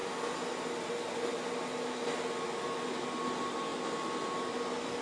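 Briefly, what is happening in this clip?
Steady whirring drone of cooling fans in cell-site radio equipment, with a constant hum over the rushing noise.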